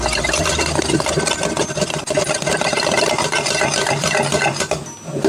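Metal wire whisk beating a thin liquid slime mixture in a glass bowl: rapid, continuous clicking and sloshing as the tines rattle against the glass. It briefly lets up about four and a half seconds in.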